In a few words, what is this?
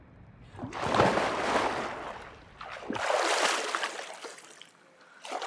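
water splash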